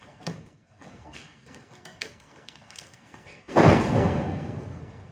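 Scattered light knocks, then about four seconds in a sudden heavy crash followed by a rustling noise that fades over about a second and a half.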